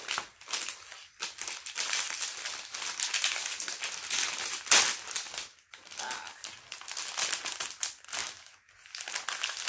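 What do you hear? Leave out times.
Plastic wrapper of a Glico Caplico Mini snack pack crinkling steadily as it is handled, squeezed and pulled at to get it open.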